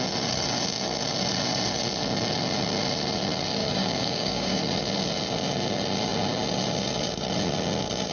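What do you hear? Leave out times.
MIG welder arc welding a crack in a steel backhoe frame.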